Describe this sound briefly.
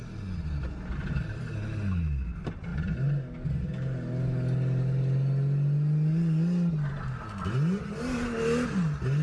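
Toyota Supra's turbocharged 2JZ straight-six, heard from inside the cabin while driving, running on just a downpipe with no rest of the exhaust and held off boost.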